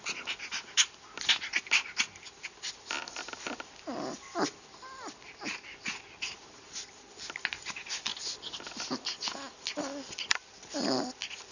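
Rough collie puppy making short whimpers and small play growls as it mouths and licks a hand, over many sharp little clicks and snuffles; the loudest whine comes near the end.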